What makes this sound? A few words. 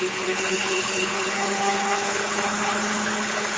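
meat grinder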